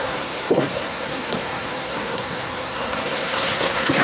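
Steady rush of flowing water, with a single knock about a second in. Splashing water grows louder near the end.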